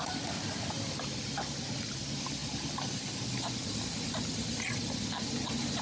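Two baby macaques sucking milk from plastic feeding bottles: a scatter of soft, irregular sucking clicks over a low steady hum.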